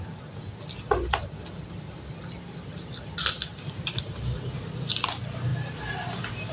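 Chewing and mouth sounds of someone eating rice with side dishes by hand, with a few sharp smacks or crunches about one, three and five seconds in, over a low steady hum.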